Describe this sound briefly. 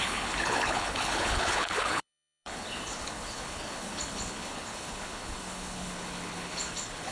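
Steady outdoor lakeshore background noise of wind and water.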